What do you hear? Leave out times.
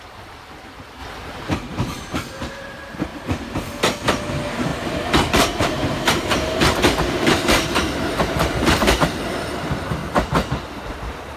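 An ET127-series electric train passing close by.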